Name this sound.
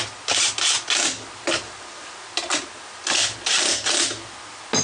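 cordless drill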